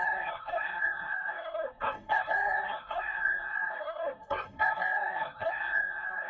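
Rooster crowing three times in a row, each crow a few short notes ending in a long held note that falls away at the end.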